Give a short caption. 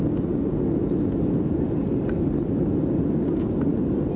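Steady cabin noise inside a Boeing 737-500 in flight: an even rushing drone of airflow and its CFM56-3 engines, with a few faint clicks.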